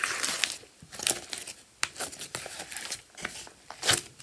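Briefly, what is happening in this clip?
Hands kneading and squishing glossy slime mixed with foam beads.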